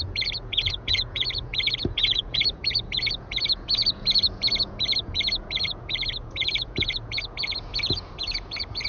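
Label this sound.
woodpecker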